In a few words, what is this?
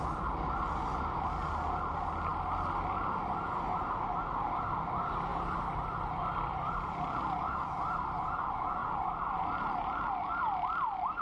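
siren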